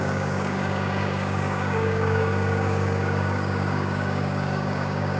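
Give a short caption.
John Deere 1025R compact tractor's three-cylinder diesel engine running steadily while it powers a loader-mounted hydraulic auger boring down into the soil.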